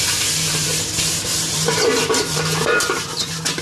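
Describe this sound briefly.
Steel scrubber scrubbing the inside of a metal pot with dishwasher liquid.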